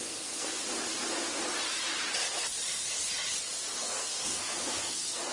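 Compressed-air blow gun hissing steadily as it blasts water off a freshly washed motorcycle, drying out the locks and electrics.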